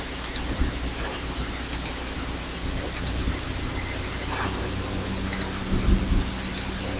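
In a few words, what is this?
mouse click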